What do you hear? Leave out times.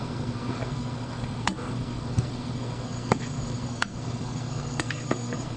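Street-food stall kitchen sounds: scattered knocks and clatter of utensils and pans over a steady electrical hum.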